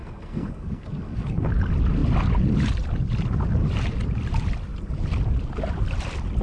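Sea water splashing and rushing against the hull of a moving fishing kayak over a steady low rumble, growing louder about two seconds in.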